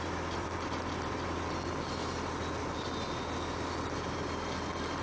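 Dump truck's diesel engine running at a steady pace, with tyres on a gravel haul road, heard from inside the cab as an even drone.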